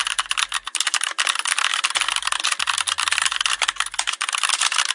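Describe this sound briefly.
Rapid, continuous computer-keyboard typing: a dense stream of key clicks.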